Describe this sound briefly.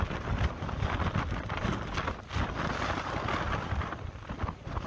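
Rough storm surf breaking against coastal rocks.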